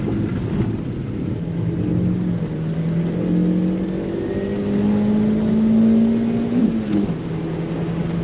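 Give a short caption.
Daihatsu Copen's 660 cc turbo engine heard from inside the car.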